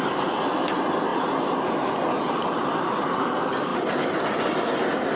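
Handheld kitchen blowtorch flame running in a steady rush as it browns the melted cheese on grilled lobster, with a couple of faint ticks.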